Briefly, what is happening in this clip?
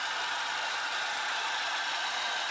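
Renault Mégane's 1.5 dCi (K9K) four-cylinder diesel engine idling with a steady, somewhat strange noise. The mechanic traces the noise to the accessory belt drive and thinks it comes from a worn bearing on the air-conditioning compressor pulley.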